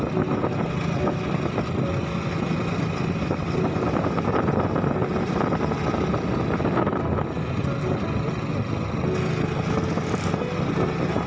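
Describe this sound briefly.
Motorcycle engine running steadily at cruising speed, heard from the rider's seat mixed with wind rushing past.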